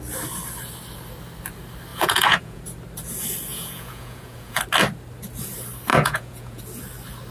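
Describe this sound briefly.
A metal fork cutting and scraping through a block of compacted kinetic sand: irregular soft crunches and crumbling, broken by sharp clicks.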